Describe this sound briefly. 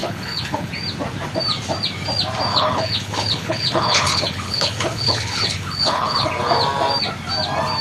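Chickens clucking on and off.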